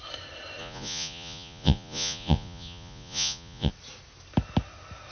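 Stylus tapping on an iPad screen during handwriting: a handful of sharp taps, with a few short soft hissy sounds between them.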